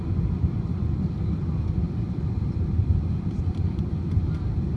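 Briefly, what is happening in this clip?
Steady low rumble of engine and airflow noise inside a jet airliner's cabin on final approach.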